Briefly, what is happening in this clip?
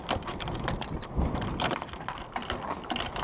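Irregular clicks and knocks from a small sailboat's rigging and deck fittings while its sails are eased and luffing, with wind rumbling on the microphone.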